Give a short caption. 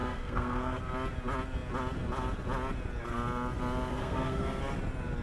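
KTM 125 EXC two-stroke engine revving hard.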